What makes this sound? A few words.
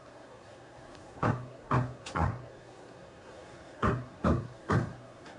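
door knock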